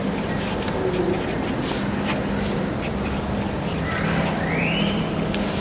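Wooden pencil writing on paper: a run of short, scratchy strokes and light taps of the lead, over a low steady hum.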